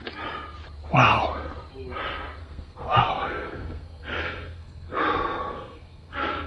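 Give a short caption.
A man breathing hard from exertion while walking.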